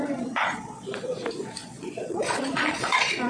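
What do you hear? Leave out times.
Kitchen knife chopping on a wooden chopping board.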